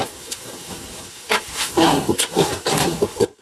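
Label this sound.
electric drill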